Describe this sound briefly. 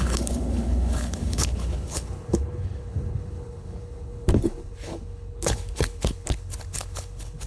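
Dry grass and weeds rustling, tearing and crackling as they are pulled up by gloved hands and scraped with a metal garden rake, with many sharp clicks and scrapes.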